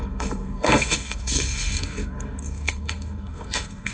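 Small craft items being handled on a desk: a sharp tap about a second in and another near the end, with light rustling between.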